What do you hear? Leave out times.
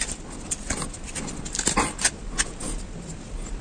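A carving knife slicing thin shavings from linden wood: an irregular run of faint, short cutting strokes.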